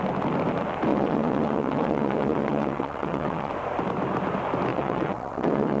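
Shortwave radio reception buried in loud hiss and crackling static, the programme audio muffled and barely showing beneath the noise.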